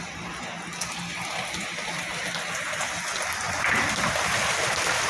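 Light rain falling: a faint, steady hiss with scattered ticks of drops. A brief louder rustle comes about three and a half seconds in.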